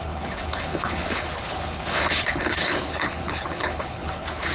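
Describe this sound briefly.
Small clicks and rustles of hands handling a ball-jointed doll and its head.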